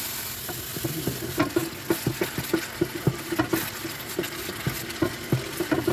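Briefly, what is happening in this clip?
Onion and spice paste frying in a nonstick pan, sizzling loudly while a wooden spatula stirs it, with many quick knocks and scrapes of the spatula against the pan.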